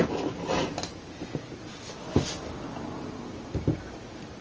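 Scattered metal clicks and knocks as an M14 flash suppressor is fitted onto the rifle barrel's muzzle and tightened with a screwdriver. A handful of separate light taps, one about two and a half seconds in.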